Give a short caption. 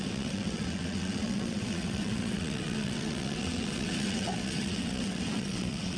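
Volvo EC700 excavator's diesel engine running steadily as it digs.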